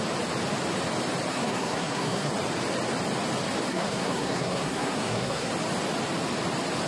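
Floodwater rushing down a street as a fast torrent, a steady, dense wash of water noise with no let-up.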